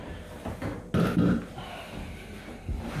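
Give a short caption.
Heat gun blowing hot air steadily onto a model engine's crankcase to warm it for pressing in new bearings, with a faint fan whine in the rush.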